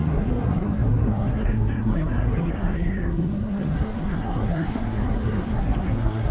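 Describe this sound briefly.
Motorboat with twin Suzuki outboard motors running at speed: a steady engine drone under the rush of wind on the microphone and splashing water.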